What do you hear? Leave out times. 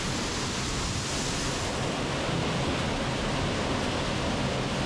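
Grotto Falls, a waterfall pouring down onto rock into a pool.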